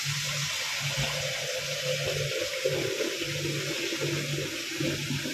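Kitchen tap running steadily, its stream splashing into a metal pot in the sink as the pot is rinsed and scrubbed.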